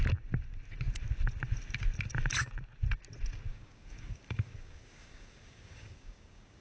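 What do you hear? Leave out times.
Wind rushing over the camera microphone as a parachutist flies a ram-air canopy down to land, with a whistle that slides up and down in pitch.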